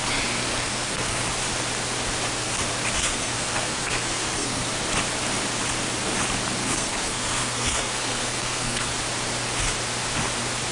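Steady recording hiss and low hum, with scattered faint ticks and rustles at irregular moments: a kitten's claws catching and pawing on a fabric bed as it plays.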